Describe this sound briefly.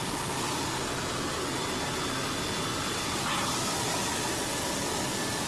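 Eurocopter AS532 U2 Cougar helicopter running on the ground with its rotor turning, its turbine engines and rotor making a loud, even noise with a low drone and a thin steady high whine.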